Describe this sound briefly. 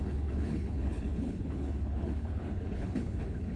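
CSX mixed freight train moving along the rails with a steady, loud low rumble.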